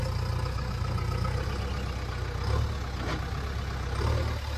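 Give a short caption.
JCB 3DX backhoe loader's diesel engine running under load as the front bucket pushes soil.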